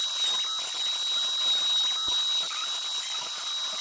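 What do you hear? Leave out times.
CNC router spindle running at high speed and V-carving wood: a steady high whine over the hiss of the bit cutting.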